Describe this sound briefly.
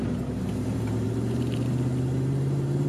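Ford Bronco's engine and road noise heard from inside the cab while driving. The engine note climbs steadily as it accelerates and falls back several times as gears are changed.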